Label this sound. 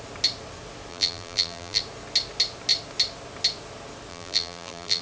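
key clicks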